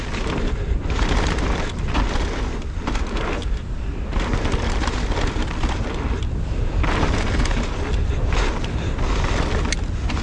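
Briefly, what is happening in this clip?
Mountain bike running fast down a dirt and gravel trail: continuous tyre and wind rumble with constant knocks and rattles of the bike over bumps, and wind buffeting the action camera's microphone.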